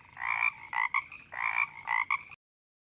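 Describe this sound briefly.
Frog croaking.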